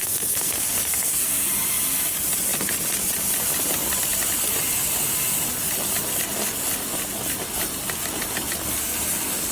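Clockwork motor of a wind-up toy elephant running: a steady whirr with rapid fine ticking, fading a little near the end.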